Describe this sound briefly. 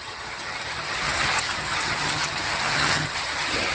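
Steady rain falling hard.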